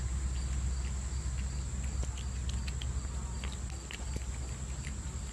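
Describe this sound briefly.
A cat chewing wet cat food close up: small wet clicks and smacks of its mouth, scattered and irregular.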